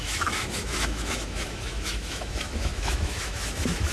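A car surface being scrubbed by hand with a scrub sponge: quick, rhythmic back-and-forth rubbing strokes over a low rumble.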